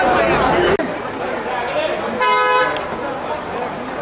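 Crowd chatter and shouting that cuts off about a second in, then a single short car horn toot over quieter voices.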